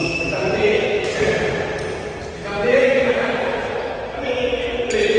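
Several men talking and calling out to each other on a badminton court between rallies.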